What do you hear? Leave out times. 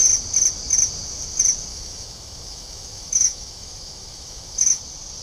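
Insects droning in a steady, high-pitched outdoor chorus.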